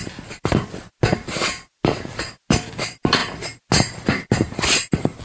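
Sneakers stepping on a metal grate: a run of single footsteps, about two a second, each a sharp hit followed by a short scuff.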